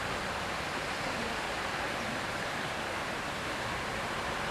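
Steady rushing of water, an even hiss-like noise with nothing else standing out.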